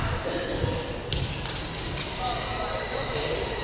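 Indistinct chatter of spectators echoing around a large gymnasium hall, with a couple of sharp knocks, the clearest about a third of the way in.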